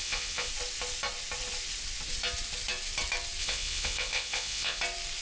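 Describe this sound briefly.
Raw ground beef sizzling in oil on a hot Blackstone flat-top griddle as it is chopped apart and stirred, with frequent sharp clicks and scrapes against the steel cooktop over a continuous hiss.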